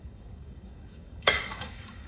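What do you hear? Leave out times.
Metal cookie scoop knocking and scraping as cookie dough is scooped from a mixing bowl and released onto a metal baking sheet. It gives a handful of scattered light taps and clicks.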